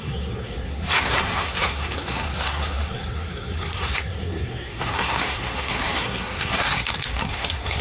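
Dry palm-leaf strips being gathered and snapped by hand for kindling, with irregular rustling and crackling. The sharpest snaps come about six and a half seconds in.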